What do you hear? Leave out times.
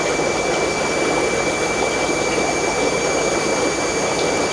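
Steady rush and hum of aquarium filtration and air pumps, with a few faint constant high-pitched whines over it.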